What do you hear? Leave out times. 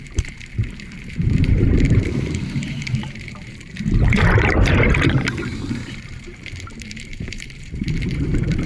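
Scuba diver breathing through a regulator underwater.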